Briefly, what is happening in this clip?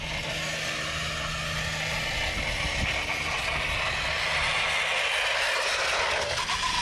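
RC Ducati motorcycle's motor and gears whirring, with its tyres on rough concrete.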